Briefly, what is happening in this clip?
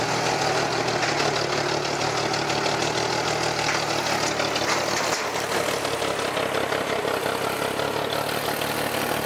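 Diesel engine of a loaded six-wheel dump truck running under load as it pulls through mud, its pitch shifting a few times as the revs change.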